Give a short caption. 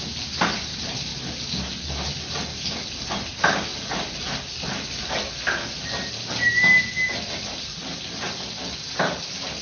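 Tempeh frying in oil in an aluminium wok.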